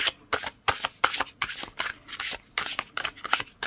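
A deck of large oracle cards being shuffled by hand: a quick, even run of short papery slaps, about five a second.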